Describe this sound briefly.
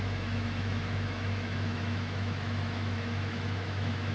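Steady hum of an electric airport train's air conditioning and onboard equipment while it stands at a station with its doors open.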